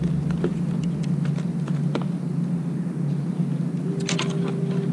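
Light scattered clicks and taps from handling a freshly landed Pacific mackerel and the fishing gear, with a quick cluster of sharper clicks about four and a half seconds in.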